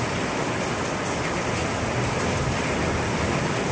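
Heavy downpour: rain falling in a steady, even hiss onto paving and plant leaves.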